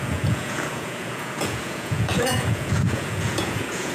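A few sharp light clicks, three spread across a few seconds, with soft low knocks between them: tableware being handled at a meal.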